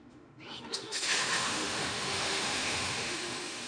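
Milk poured into a hot kadai, hitting the metal with a sudden loud sizzle about a second in that carries on steadily and eases slightly toward the end.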